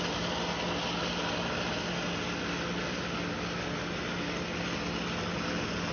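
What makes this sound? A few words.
toy train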